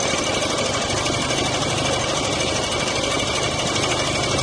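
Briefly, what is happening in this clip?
Dnepr MT9 sidecar motorcycle's flat-twin engine running steadily at an even level, with no change in speed.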